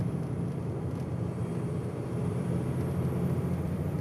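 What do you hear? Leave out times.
Crane truck's engine and road noise heard inside the cab while driving: a steady low drone.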